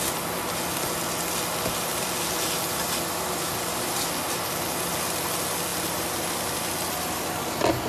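Sliced red onions sizzling steadily in a nonstick skillet, stirred now and then with a plastic slotted spatula. About seven and a half seconds in, a glass lid is set down on the pan with a sharp clink.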